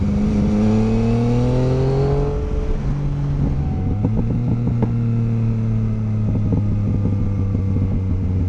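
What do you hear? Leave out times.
Yamaha Tracer 900's inline-three engine through an M4 slip-on exhaust, ridden hard.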